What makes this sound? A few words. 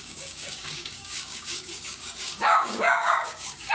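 dog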